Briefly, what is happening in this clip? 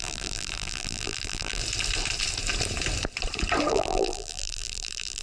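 Underwater ambience picked up by a submerged camera: a steady wash of water noise with faint clicks and low rumbles.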